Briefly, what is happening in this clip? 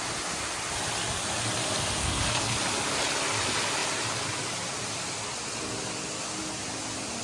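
Waterfall pouring into a stone-rimmed plunge pool.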